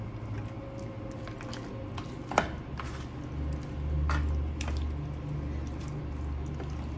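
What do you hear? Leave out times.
Hands mixing marinated raw chicken pieces in an aluminium baking tray: soft wet squishing with scattered knocks of chicken and fingers against the metal tray.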